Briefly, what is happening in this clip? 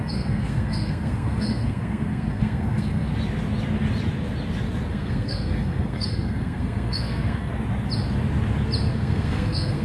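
A small bird chirping over and over.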